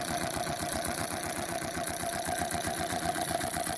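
A Lister LT1 single-cylinder air-cooled diesel stationary engine runs steadily with a fast, even beat. Its tappets are due for adjustment, according to the owner.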